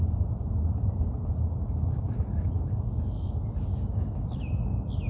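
Small birds chirping now and then over a steady low rumble of breeze at a lakeshore. About two-thirds of the way in, a bird gives two calls that slide down in pitch and level off, half a second apart.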